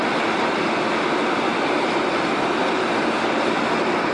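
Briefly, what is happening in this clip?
Heavy asphalt paving machinery running: a loud, steady engine and machine noise that holds without a break.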